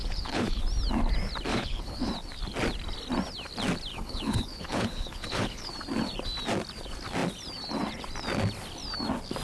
Eating horses, Penrith, UK - Eating horses
The sound of horses eating grass in the Lakes.